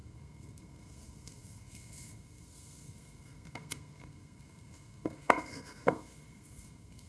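Cardboard jigsaw puzzle pieces being sorted and handled by hand, a soft rustle and scrape with a few light ticks, then two sharp clicks about half a second apart near the middle.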